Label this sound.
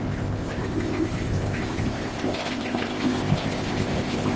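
fountain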